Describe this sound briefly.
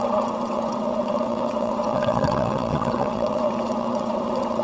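Shallow-water underwater ambience.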